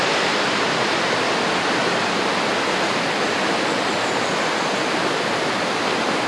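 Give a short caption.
Steady rushing water, a continuous even hiss that holds the same level throughout.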